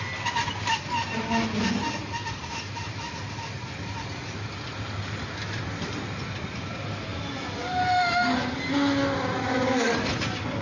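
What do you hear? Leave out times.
Passenger coaches rolling past at low speed, their wheels clicking over rail joints, over the steady low drone of the diesel-electric locomotive hauling them.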